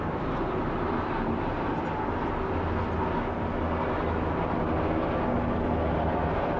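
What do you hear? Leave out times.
Steady outdoor rumble of distant engines and traffic, with a few faint steady tones running through it.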